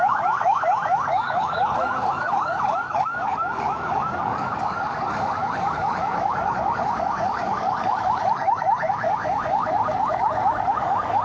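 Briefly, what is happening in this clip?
Police patrol vehicle siren on a fast yelp.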